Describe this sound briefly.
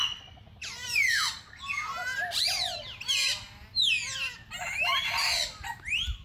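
A busy chorus of birds calling: many quick chirps and whistled notes that glide up and down, some short lower repeated notes among them.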